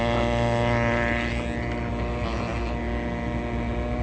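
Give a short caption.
Steady hum of a running motor with several held tones over a low drone, as from a dust-extraction vacuum at a fossil-preparation bench. A few brief, buzzy higher bursts come and go.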